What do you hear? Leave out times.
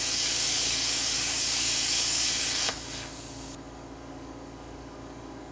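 Plasma cutter cutting steel.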